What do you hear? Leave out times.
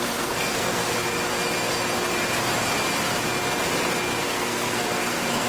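Dry ice production machine running steadily as it turns out dry ice: an even whirring hiss.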